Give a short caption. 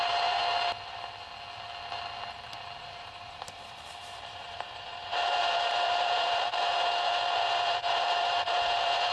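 Receiver audio of the RX2 noise bridge's noise: a hiss with a steady pitched buzz that drops to a much quieter level several times and comes back up as the tuning unit and bridge are adjusted. The quiet stretches are the null that marks a balanced bridge, a matched setting.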